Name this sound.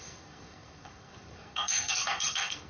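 metal tools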